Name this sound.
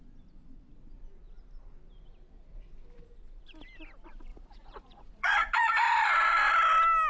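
rooster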